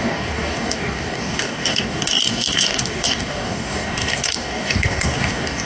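A cat eating wet food and kibble from a plate: sharp, short chewing clicks that come in a cluster about two seconds in and again around four to five seconds in, over a low steady background rumble.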